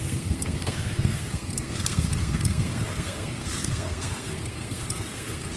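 Wind buffeting the microphone of a moving bike: a low, uneven rumble, with scattered light clicks.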